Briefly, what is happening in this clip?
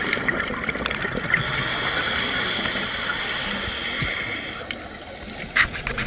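A scuba diver breathing through a regulator underwater.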